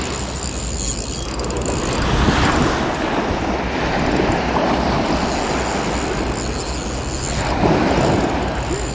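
Surf washing on the shore in slow swells, with wind rumbling on the microphone, while a Shimano Vanquish spinning reel is cranked to play a hooked fish on a bent rod.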